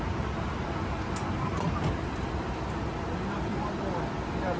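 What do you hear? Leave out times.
Steady cockpit noise of an airliner taxiing: engines and air conditioning running.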